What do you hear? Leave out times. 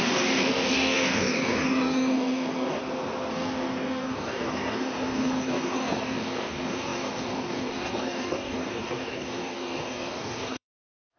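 A train, the KA Parsel Selatan parcel train, rolling past close alongside: a steady rush of wheels on rail with many sharp clacks over the rail joints.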